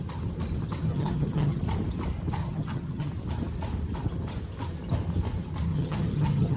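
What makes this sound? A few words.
horse hooves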